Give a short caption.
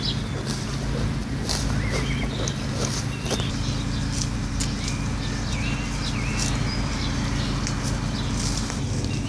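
Ponies grazing, tearing and chewing grass in scattered short crisp snaps, with small birds chirping now and then over a steady low hum.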